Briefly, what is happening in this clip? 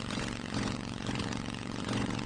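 Harley-Davidson Forty-Eight's air-cooled 1200 cc V-twin running through a Vance & Hines exhaust.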